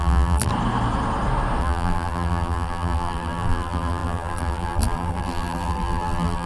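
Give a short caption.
CrossCountry Voyager diesel multiple unit passing through on the far line, its underfloor diesel engines running with a low hum under the rumble of the wheels. The noise grows louder as the train goes by, with a few sharp clicks.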